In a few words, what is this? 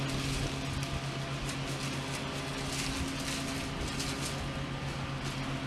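lawn mower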